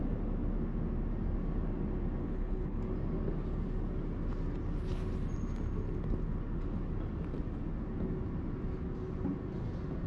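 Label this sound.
scooter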